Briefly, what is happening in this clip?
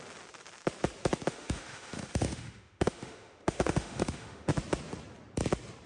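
Dense, rapid barrage of shots and bursts from several consumer firework cakes firing at once.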